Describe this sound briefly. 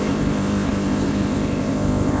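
Kawasaki Ninja ZX-6R inline-four engine running at high revs on track, under heavy wind rush on the helmet microphone. The engine note holds mostly steady.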